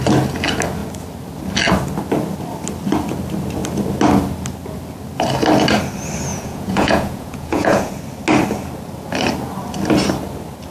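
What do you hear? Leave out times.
A hand mixing flour into thick cake batter in a plastic bowl.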